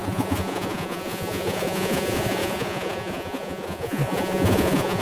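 A rushing noise that swells twice, about one and a half seconds in and again near four and a half seconds in.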